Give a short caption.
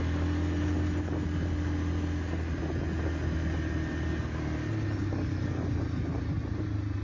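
2004 Yamaha Kodiak 450 ATV's single-cylinder four-stroke engine running while riding along a dirt trail, its pitch shifting up and down a few times with the throttle.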